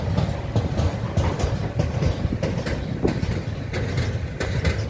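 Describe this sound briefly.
Electric locomotive and a long container freight train passing close by with a steady low rumble.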